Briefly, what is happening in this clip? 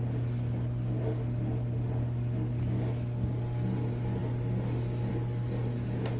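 Steady low hum from a running appliance or motor, with a few faint clicks and taps.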